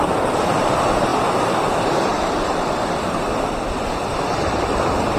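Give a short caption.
Sea surf washing and breaking over shoreline rocks, a loud, steady rush of water.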